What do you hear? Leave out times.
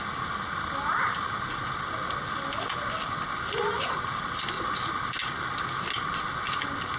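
Hand sanding of a propeller blade.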